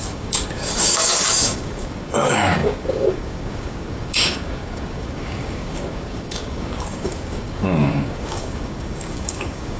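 Close-miked eating sounds of fried chicken being chewed: scattered crunches, mouth smacks and breaths. A louder hiss comes about a second in, and sharp clicks come near the middle and the end.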